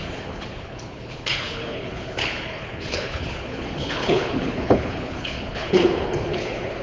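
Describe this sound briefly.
Youth ice hockey play in an indoor rink: repeated sharp knocks and thuds of sticks, puck and players against the boards and net, with voices shouting and everything echoing in the large hall.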